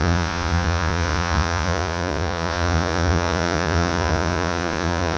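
Heavy storm rain pouring down, a loud steady hiss.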